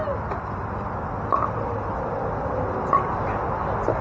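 Pickleball paddles striking a plastic pickleball in a rally: two sharp pocks about a second and a half apart, after a fainter hit at the start.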